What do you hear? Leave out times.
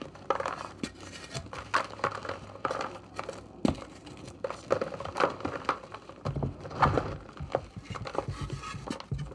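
Reformed gym chalk being crumbled and crushed by hand, with irregular dry crunches and crackles as chunks break off the block and fall into a pan of loose powder.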